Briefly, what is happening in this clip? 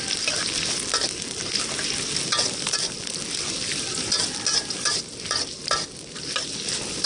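Sliced shallots, garlic, ginger and torch ginger flower sizzling steadily in hot oil in a wok, with a metal spatula scraping and clicking against the pan.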